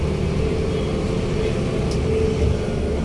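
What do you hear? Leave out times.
Intercity bus's diesel engine running under way, heard from inside the cab at the front, its note shifting with speed and gears, with horn toots among the engine noise.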